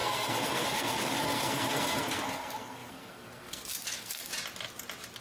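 A roughly 60-year-old wiring-harness taping machine running at full speed, its rotating tape head wrapping tape around the harness as the geared conveyor belt pulls it through: a steady mechanical whir that starts suddenly, dies down about halfway through, and gives way to scattered clicks and rattles.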